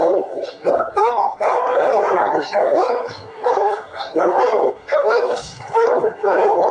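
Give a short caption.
Dogs barking in a shelter kennel, a near-continuous run of barks with a few short lulls.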